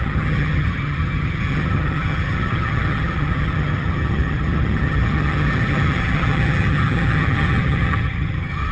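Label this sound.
wind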